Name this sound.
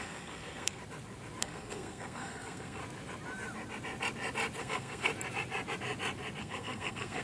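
dog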